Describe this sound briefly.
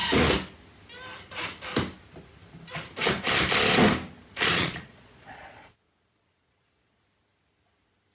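Cordless impact driver running in several short bursts, driving screws through timber into a terrarium's lid.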